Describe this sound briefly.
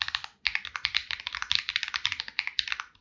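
Fast typing on a DAGK Alloy40 Pro, an aluminium-cased 40% mechanical keyboard fitted with lubed Akko Wine White tactile switches: dense runs of keystrokes broken by short pauses.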